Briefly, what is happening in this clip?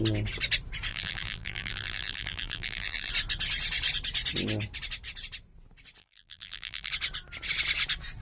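Common mynas giving harsh, raspy begging calls in rapid repeated bursts as they are hand-fed.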